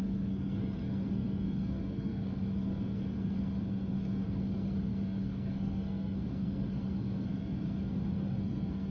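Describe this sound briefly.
Cabin noise inside a Boeing 737-800 on approach: the steady drone of its CFM56-7B turbofan engines and the rush of airflow, with a constant low hum standing out.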